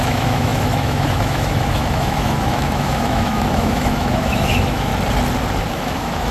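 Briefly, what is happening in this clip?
Heavy rain pouring steadily onto a flooded road.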